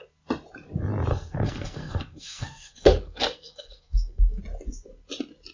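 Rustling, a few sharp clicks and some low thumps, irregular and fairly quiet: handling and movement noises close to the microphone as a person shifts and settles back in a leather armchair.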